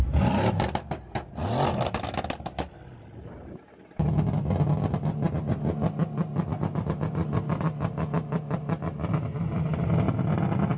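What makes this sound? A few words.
car exhaust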